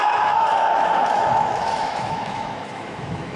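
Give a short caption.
Voices in an indoor basketball hall dying down.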